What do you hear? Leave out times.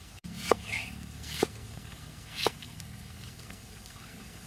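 Cleaver chopping pineapple on a wooden chopping block: four sharp knocks with a brief metallic ring, the first the loudest, over a steady low hum.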